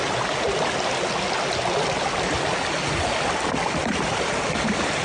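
Creek water running steadily over rocks, with a couple of short sharp knocks about three and a half seconds in.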